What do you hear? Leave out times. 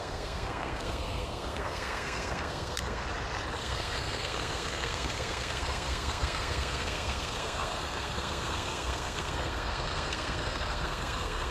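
Steady rushing splash of a pond aerator fountain, with wind buffeting the microphone in a low, unsteady rumble.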